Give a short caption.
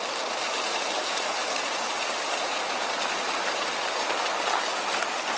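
Steady rush of flowing water from a creek and waterfall.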